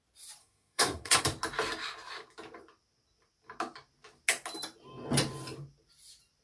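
Badminton racket stringing work on a stringing machine: two stretches of clicking and clattering mixed with rustling as the BG80 string and the machine are handled, about half a second in and again about three and a half seconds in.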